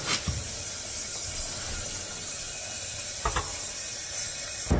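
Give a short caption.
Frigidaire dishwasher running a heavy wash cycle: a steady hiss of water with a couple of light clicks.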